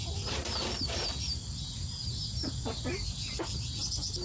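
Backyard chickens: a few short, soft hen clucks with high, quick bird chirping in the background, and a couple of sharp knocks near the start.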